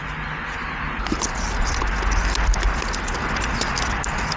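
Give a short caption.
Handling noise of a wire and a thin plastic fuel pipe being taped together with electrical tape and pushed into a hole in the floor: scattered small clicks and ticks.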